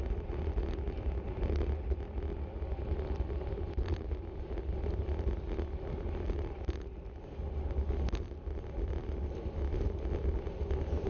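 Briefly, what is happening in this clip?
Wind rushing over a bike racer's camera microphone at racing speed: a steady, heavy low rumble, with a few short sharp clicks along the way.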